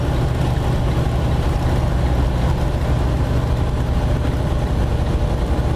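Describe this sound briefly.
Steady low drone of a truck's engine and tyres heard from inside the cab while cruising at highway speed.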